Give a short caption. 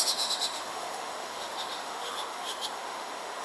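Small finches at a seed feeder, American goldfinches and pine siskins, calling in quick high chirps and trills.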